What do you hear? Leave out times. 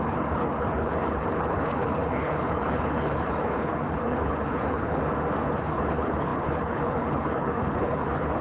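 Steady cabin drone of an Airbus A321's CFM56-5B jet engines in the climb, heard inside the cabin from a seat beside the engine, with several steady tones under the rushing noise.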